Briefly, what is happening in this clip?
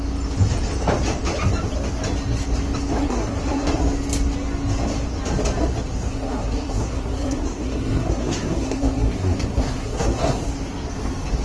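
Moving Philippine National Railways train heard from inside the passenger car: steady running rumble with the clickety-clack of wheels over the rail joints, and a steady hum that drops out now and then.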